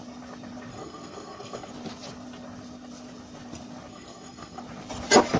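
Kitchen handling noise: a steady low hum with a few faint clicks, then two sharp knocks close to the microphone, a fraction of a second apart, about five seconds in.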